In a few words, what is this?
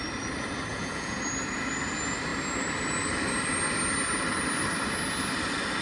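helicopter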